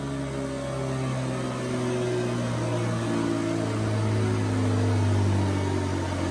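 Yamaha TT-R230's air-cooled single-cylinder four-stroke engine running on a chassis dynamometer, rear wheel driving the roller, holding a fairly steady pitch with small rises and falls.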